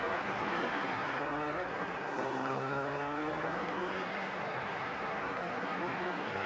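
A motorcycle engine running under a steady haze of wind noise, its note rising and falling smoothly every second or two as the throttle changes through the curves. The recording is fast-forwarded, so the engine sounds high and its swings come quickly.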